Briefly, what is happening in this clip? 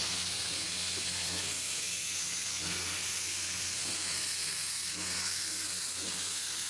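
Steady loud hiss of steam from the open cylinder cocks of the Eureka & Palisade No. 4, a wood-burning narrow-gauge 4-4-0 steam locomotive, as it pulls away.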